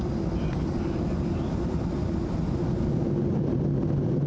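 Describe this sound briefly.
Steady cabin drone of a Boeing 737-800 at cruise altitude.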